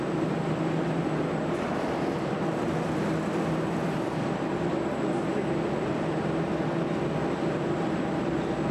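Gondola lift station machinery running: a steady, loud mechanical hum from the drive and the haul rope turning over the bullwheel as a cabin passes through the station.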